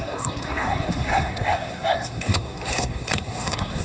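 A dog barking amid people's voices in the background, with a few short sharp sounds in the second half.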